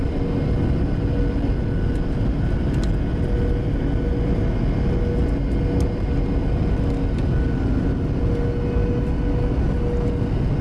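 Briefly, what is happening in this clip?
Airliner cabin noise on final approach, heard from a window seat over the wing: the steady rush of jet engines and airflow with a constant droning hum.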